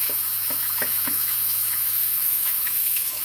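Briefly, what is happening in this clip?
Water from a kitchen sink's pull-down sprayer hissing steadily as it rinses a wet dog.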